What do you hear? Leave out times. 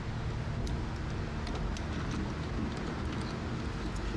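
Scattered metallic clicks, clinks and knocks of hand work on a car door and its lock parts.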